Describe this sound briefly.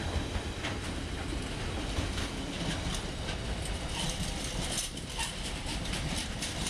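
Container wagons of a freight train passing at speed: a steady rumble of wheels on the rails with repeated clicks over the rail joints, and a high-pitched wheel squeal that comes and goes.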